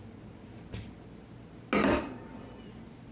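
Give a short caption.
Stainless-steel insulated water bottles being set down on a tabletop.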